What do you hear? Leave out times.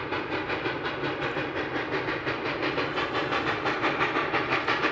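Steam locomotive working hard as it pulls a train, its exhaust chuffing in a steady, rapid beat that grows louder as it approaches.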